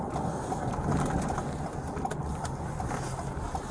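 Steady road and engine noise inside a moving patrol car's cabin, with a few light clicks.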